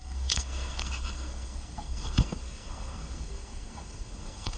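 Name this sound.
click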